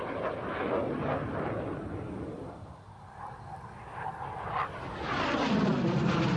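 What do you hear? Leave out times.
BAE Hawk T1A jet trainer's Adour turbofan engine in display flight overhead.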